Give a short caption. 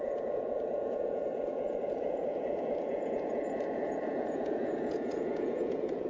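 G scale garden-railway train rolling along its track, a steady running noise of wheels and motor. It is loudest as the cars pass close and eases off as the train moves away.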